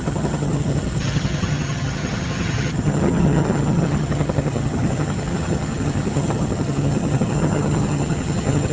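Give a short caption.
Boeing CH-47 Chinook tandem-rotor helicopter in flight.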